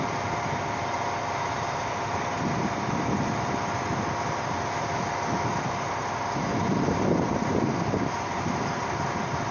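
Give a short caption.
Diesel locomotive of a standing passenger train idling steadily, with a constant whine over its low rumble.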